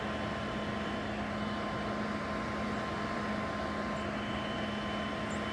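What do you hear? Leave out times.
Mobile crane's engine running at a steady speed while the crane holds a rooftop HVAC unit on its hook: a constant drone with a low hum and a high whine.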